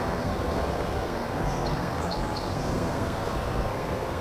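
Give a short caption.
Steady outdoor rushing noise with no clear single source.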